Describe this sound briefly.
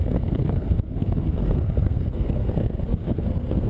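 An Acura NSX's mid-mounted V6 with an aftermarket Comptech exhaust, driven hard on track and heard from inside the cabin as a dense, steady rumble mixed with road noise.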